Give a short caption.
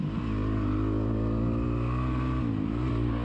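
Dirt bike engine under riding.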